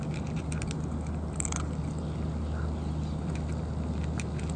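Several cats eating dry cat food from trays: scattered short crunches and clicks of chewing kibble. Under them runs a steady low mechanical hum.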